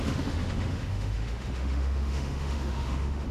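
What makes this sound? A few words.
truck engine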